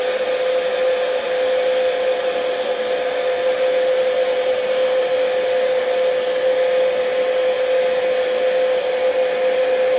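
Heat gun running steadily, its fan blowing with a steady whine while shrinking heat-shrink tubing over battery leads. It is switched off just before the end, the whine dropping in pitch as the fan winds down.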